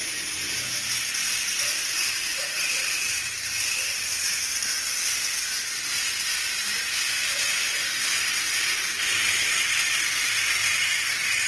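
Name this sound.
gear motor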